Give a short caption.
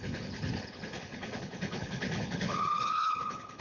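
Isle of Man Railway narrow-gauge steam locomotive No 15 "Caledonia", an 0-6-0 tank engine, working a train away.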